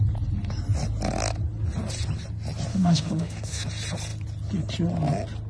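A pug standing in pool water, with low, bending vocal sounds about three and five seconds in, and water moving around it; a person says "nice".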